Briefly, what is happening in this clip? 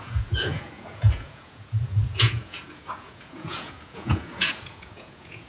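Irregular soft clicks and light knocks, about a dozen, scattered through a quiet room, with a few dull low thumps.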